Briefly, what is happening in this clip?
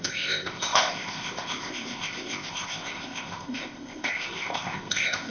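Metal spoon stirring a thick yogurt mixture in a ceramic bowl, with continual small scrapes and clinks against the bowl's sides.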